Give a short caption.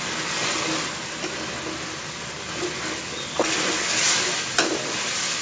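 Chicken pieces and chicken feet sizzling in green curry paste in an aluminium pot, stirred with a wooden spatula.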